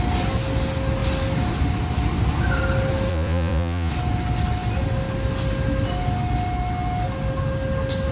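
Level crossing warning alarm sounding two alternating tones, a lower and a higher, each about a second long, over the low rumble of a diesel locomotive passing over the crossing.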